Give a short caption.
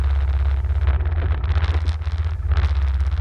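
Arctic Cat ATV engine running at low speed with a steady low drone as the quad creeps along a muddy track, with a few short knocks from the rough ground.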